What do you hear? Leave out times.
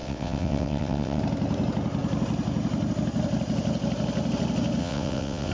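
Harley-Davidson Twin Cam 88 carbureted V-twin just fired up, running at a raised idle.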